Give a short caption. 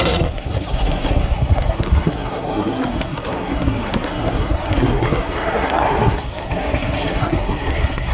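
Riding noise from a camera mounted on an electric mountain bike: wind buffeting and tyre rumble over a bumpy dirt trail and boardwalk, with frequent jolts and rattles.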